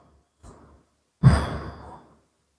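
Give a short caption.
A man's breath let out in two short sighs.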